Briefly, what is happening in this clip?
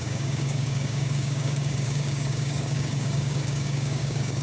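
Motorcycle engine running at a steady speed while riding, under a loud steady rush of wind and road noise.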